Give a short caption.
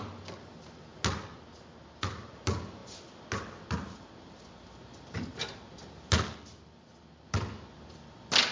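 Basketball bouncing on a concrete court as it is dribbled and shot at a hoop.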